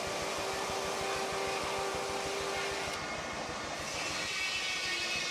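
Steam-driven sawmill machinery running, with the steady whine of the edger saws trimming a slab; the pitch of the whine changes about three seconds in.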